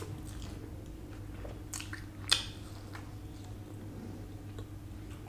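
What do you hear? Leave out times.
Close-up mouth sounds of eating by hand: chewing rice biryani.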